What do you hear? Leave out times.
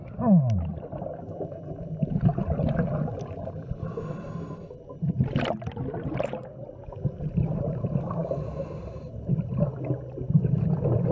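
Scuba regulator breathing heard underwater.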